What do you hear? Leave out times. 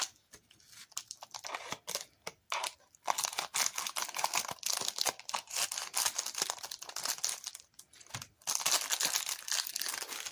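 Crinkling and tearing of plastic candy wrappers as a lollipop is unwrapped by hand, in long stretches broken by short pauses.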